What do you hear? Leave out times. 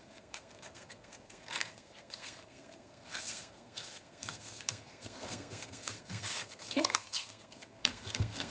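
Cardstock and patterned paper being handled, slid and pressed flat by hand: scattered paper rustles, slides and light taps.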